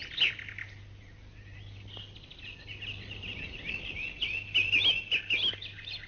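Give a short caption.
Small birds chirping.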